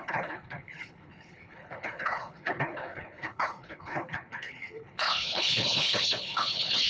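Metal spatula scraping and clacking against a steel wok as chow mein noodles are stir-fried, a quick run of sharp strokes. About four and a half seconds in, a loud steady sizzle from the wok over a high gas flame comes in suddenly.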